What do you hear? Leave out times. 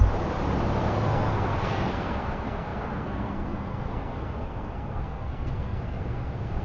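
Street traffic: a car passes close.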